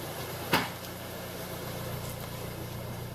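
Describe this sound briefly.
Hyundai i20's 1.4-litre G4FA four-cylinder petrol engine idling steadily, a high-mileage engine (about 239,000 km) with no stored engine faults.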